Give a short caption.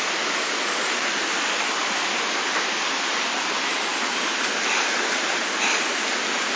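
Small waterfall pouring into a shallow plunge pool: a steady rush of water, broken by a few brief splashes from a large dog wading in it.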